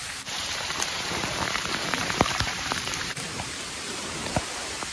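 Heavy rain coming down on forest foliage and ground, a steady hiss with many sharp individual drop hits close by.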